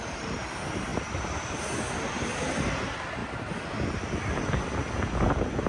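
Busy city street noise: a heavy rumble of passing vehicles with a faint high-pitched squeal above it, growing louder with a few knocks near the end.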